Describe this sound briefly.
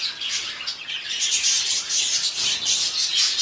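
Peach-faced lovebirds calling.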